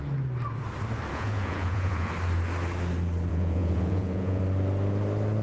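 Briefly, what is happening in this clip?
A series of sports and modified cars driving past one after another, their engines revving up hard so the note climbs in pitch several times, with a steadier low engine note in between.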